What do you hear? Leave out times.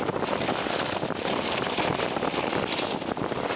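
Snowboard sliding and carving down groomed snow: the board's edge scraping and hissing on the snow, mixed with wind buffeting the microphone.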